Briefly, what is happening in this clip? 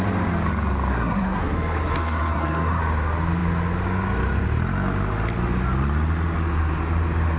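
Off-road 4x4 engines running hard and revving up and down again and again as the vehicles work through deep mud ruts.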